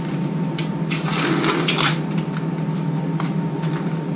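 Baking paper crinkling and rustling under the fingers as the edge of a puff-pastry galette is pinched and folded shut, loudest for about a second midway, with a few small clicks, over a steady low hum.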